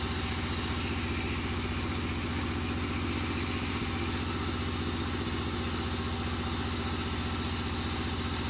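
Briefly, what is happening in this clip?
Sawmill saw machine running steadily, cutting teak boards as they are fed through. Its motor gives a constant drone, with a hiss from the blade on top.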